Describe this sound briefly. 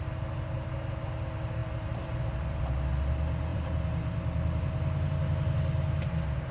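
Jeep Wrangler engine running at low revs as it crawls over rocks, the throttle swelling and easing several times.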